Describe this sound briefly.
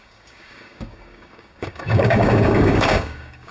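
Handling noise from a hand gripping the cockpit-mounted camera.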